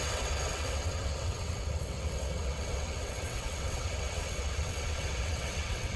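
Compressed air venting from a truck's air brake system with a long hiss that started sharply and fades gradually, over a low steady rumble.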